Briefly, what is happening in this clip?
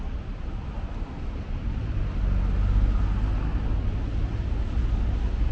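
City traffic on rain-wet streets: steady tyre hiss and engine noise from passing cars.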